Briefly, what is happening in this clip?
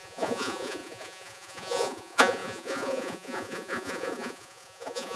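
A long metal spoon stirring and scraping through a thick goat-tripe (ojhri) curry in a metal pot, with a few sharp scrapes against the pot.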